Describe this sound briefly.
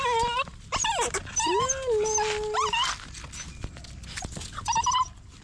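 Puppy whimpering and crying: a run of high, wavering whines.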